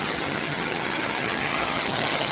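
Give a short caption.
Steady rushing water of a waterfall.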